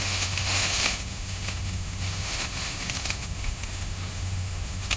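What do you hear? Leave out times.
A goat browsing in dense weeds.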